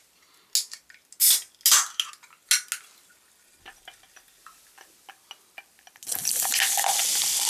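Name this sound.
pouring soda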